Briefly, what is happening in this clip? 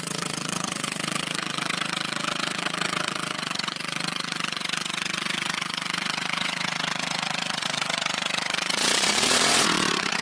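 Riding lawn mower's straight-piped engine, with no muffler, running loud and steady.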